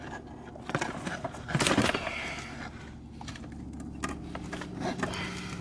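Scattered light clicks and knocks of things being handled, loudest about a half and one and a half seconds in, with a faint steady hum coming in about three and a half seconds in.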